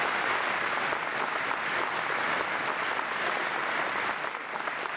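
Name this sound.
applause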